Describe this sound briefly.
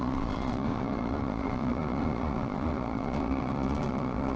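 Roslagsbanan electric light-rail train running, heard from inside the carriage: a steady rumble of wheels on the track with a constant whine.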